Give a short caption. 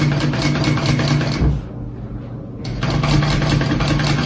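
Kingmax GC0302 industrial sewing machine stitching through vinyl, a fast even ticking over a steady motor hum.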